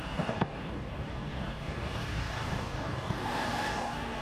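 City street traffic noise with crowd murmur, and one sharp crack about half a second in. A steady pitched tone joins about three seconds in.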